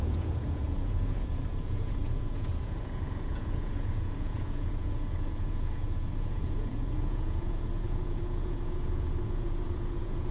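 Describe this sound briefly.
Scania L94IB bus's DC09 five-cylinder diesel and ZF Ecomat automatic gearbox heard from inside the passenger cabin.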